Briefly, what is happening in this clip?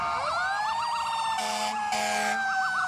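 Several emergency-vehicle sirens sounding at once as a convoy of fire trucks and police cars passes: slow rising and falling wails overlapping.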